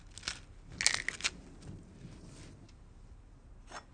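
Raw cauliflower being snapped into small florets by hand: a few short crunching snaps, most of them in the first second and a half.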